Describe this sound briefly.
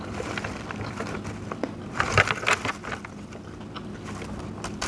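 Close-up eating sounds.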